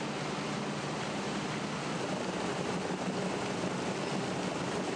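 Soil-washing plant running: a steady machinery hum under the rush of flowing slurry and water.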